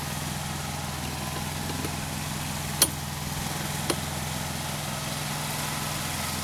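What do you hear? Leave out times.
Small diesel tractor engine of a Satoh Beaver running steadily under load while it tows a four-wheeler on a chain.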